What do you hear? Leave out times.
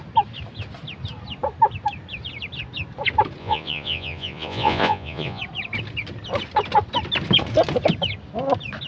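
Shamo and Asil gamefowl chickens clucking and calling.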